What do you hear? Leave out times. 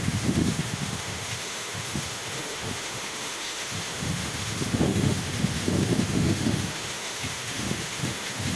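Heavy rain pouring down in a steady hiss.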